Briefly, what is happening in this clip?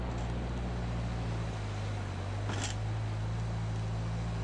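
Mitsubishi Pajero off-roader driving along a muddy, puddled forest track: its engine runs at a steady low drone under a constant rumble of tyres and chassis.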